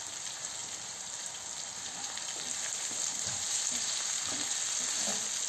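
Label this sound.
frying food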